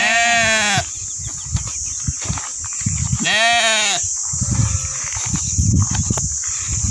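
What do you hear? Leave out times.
Young Hissar ewe lambs bleating.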